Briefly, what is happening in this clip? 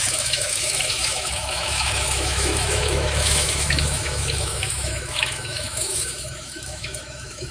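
Cilung batter hitting hot cooking oil in a wok and sizzling.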